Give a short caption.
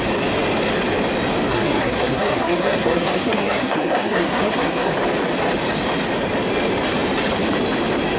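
Union Pacific coal train's hopper cars rolling past close by: a steady rumble and clatter of wheels on the rails, with a faint high squeal from the wheels.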